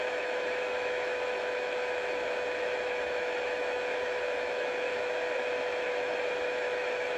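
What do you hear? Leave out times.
Steady hiss with a constant humming tone, unchanging throughout.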